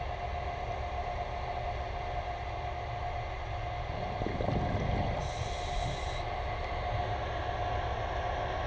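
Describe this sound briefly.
Underwater ambient noise around a ship's propeller: a steady low rumble with a constant hum.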